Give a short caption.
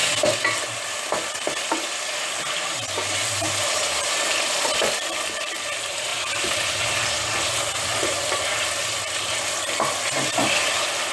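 Minced meat frying and sizzling in a steel pot, stirred with a wooden spoon that knocks against the pot now and then.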